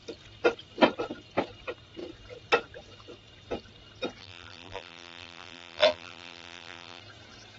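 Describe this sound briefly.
A spatula stirring a thick, saucy bottle gourd curry in a pot, with wet liquid sounds and scattered sharp taps against the pot in two bursts, over a faint steady hiss.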